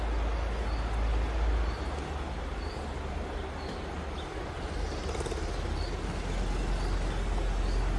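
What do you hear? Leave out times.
Outdoor ambience: a small bird chirping faintly again and again over a steady low rumble.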